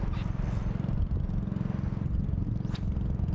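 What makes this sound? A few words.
boat engine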